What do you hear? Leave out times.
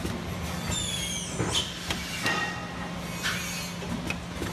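Thermoforming blister packaging machine running.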